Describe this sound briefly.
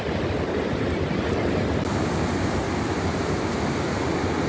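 Steady rumbling wind on the microphone mixed with small waves washing over the sand at the water's edge.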